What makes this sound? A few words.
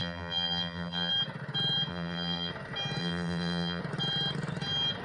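reversing alarm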